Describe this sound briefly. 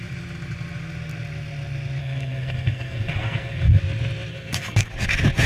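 Snowmobile engine easing off to a low run.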